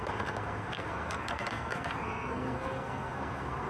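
Several sharp hard-plastic clicks and taps, bunched in the first two seconds, as a 3D-printed plastic mouse trap is handled and its end door opened to let the mouse out.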